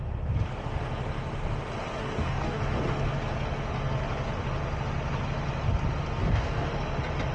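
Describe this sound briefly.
Semi truck's diesel engine running at low speed while reversing a trailer.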